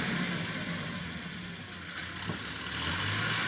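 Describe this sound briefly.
Kubota tractor's diesel engine running as its front blade pushes and levels dirt.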